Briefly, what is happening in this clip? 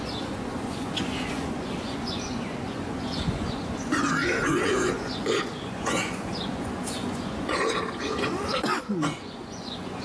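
A man burping repeatedly while chugging Mickey's malt liquor from a glass bottle.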